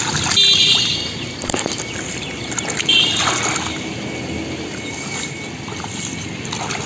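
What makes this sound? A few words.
vehicle horn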